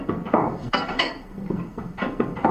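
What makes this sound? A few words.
machine parts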